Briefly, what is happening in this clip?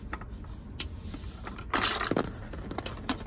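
Pink plastic toy vending machine being handled and turned around, its hard plastic casing giving irregular clicks and knocks.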